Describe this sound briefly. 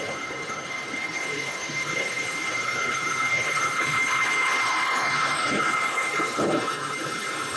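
Märklin H0 model steam locomotive hauling a LUX track-cleaning car past close by.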